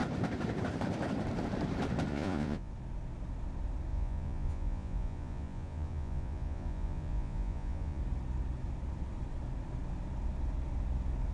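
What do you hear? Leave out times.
Train running at speed from inside the coach: rushing wheel-and-rail noise with rapid clicks.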